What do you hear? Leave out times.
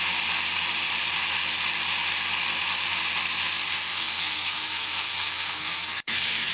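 3D-printed belt-driven supercharger running on its test rig: a steady airy hiss from the spinning compressor with a faint low hum beneath.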